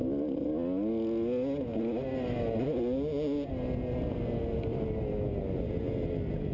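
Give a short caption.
Dirt bike engine heard from on board at racing speed, revving up and falling off again and again as the rider accelerates, shifts and brakes through the corners and straights.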